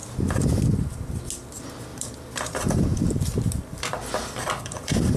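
A small plastic transforming robot figure being handled: sharp clicks of its parts and joints and fingers rubbing on the plastic, in a few short spurts, as a part is fitted and the figure is posed.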